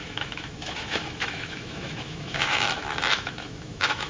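Handling of a Dye i5 paintball goggle's plastic parts as someone tries to pull a part out: quiet rubbing and a few small clicks, then a short rasping rub near three seconds in.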